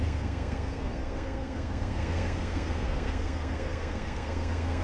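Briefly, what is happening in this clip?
2019 Ram Rebel pickup driving on an off-road trail: a steady low engine and drivetrain rumble with road noise, broken by scattered light knocks and clicks.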